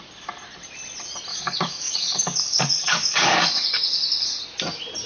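A songbird singing rapid, high, trilled phrases, with a few short wooden knocks and one louder scrape about three seconds in as a wooden formwork box is handled on a concrete base.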